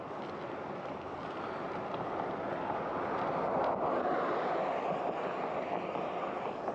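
Steady rushing noise of a mountain bike ride on a paved path: wind buffeting the action camera's microphone mixed with tyre noise, growing a little louder about halfway through.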